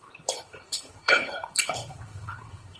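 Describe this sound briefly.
Close-up eating sounds of rice porridge with vegetables: a run of short, wet mouth clicks and smacks from chewing.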